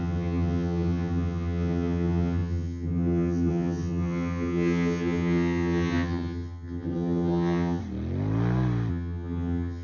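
Side-by-side UTV engine revving hard, its pitch rising and falling again and again as the throttle is worked, then dropping in level about five and a half seconds in and carrying on with smaller swings.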